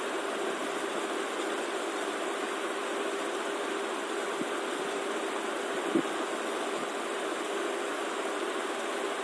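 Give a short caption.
Steady background hiss with a constant low hum underneath.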